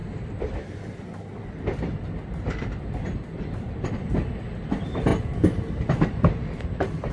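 Train wheels clattering over the rail joints with a steady low rumble, heard from on board the moving train. The clacks come thicker and louder in the second half.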